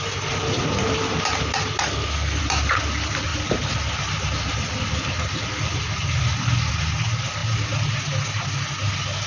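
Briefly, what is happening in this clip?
Water in a koi holding tub.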